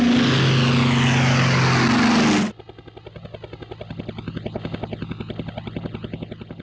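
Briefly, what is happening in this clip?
Helicopter sound.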